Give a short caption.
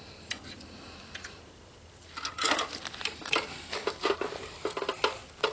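Rustling of a carp weigh sling and unhooking mat as the sling is folded around a fish and its straps are clipped onto a dial scale, with sharp clicks and clinks from the strap clips, in several flurries with quieter stretches between.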